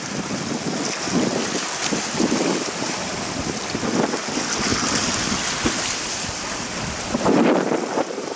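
Wind buffeting the microphone in irregular gusts over a steady rushing hiss from a jetfoil high-speed ferry running at speed and throwing spray.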